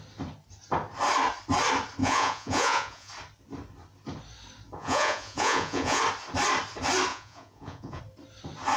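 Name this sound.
file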